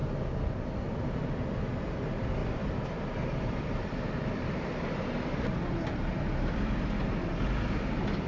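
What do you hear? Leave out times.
Diesel engines of a Case IH Puma 185 tractor and a Claas telehandler running steadily.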